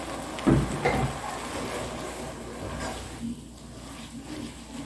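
Cooked spaghetti being stirred and tossed with a wooden spoon in a pot of seasoning fried in oil, with sizzling and a single knock just under a second in.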